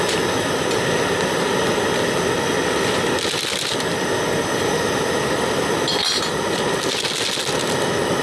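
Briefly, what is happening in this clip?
High-output camping burner running at full flame with a steady hiss under an aluminium pot of water at the boil. A few metallic clinks sound over it.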